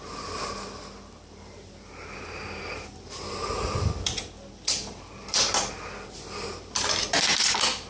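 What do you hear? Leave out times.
Soft, breathy, repeating noises.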